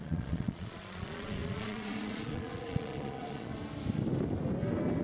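Large-scale RC aerobatic plane's DLE 222 two-stroke petrol engine with canister exhausts and its propeller droning in flight. The engine note drifts up and down in pitch, then turns louder and rougher a little past three and a half seconds in as the plane comes closer.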